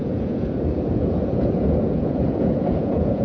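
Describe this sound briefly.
Vintage IND R1-9 subway train running at speed through a tunnel: a steady, loud rumble of wheels on rail, heard from inside the car.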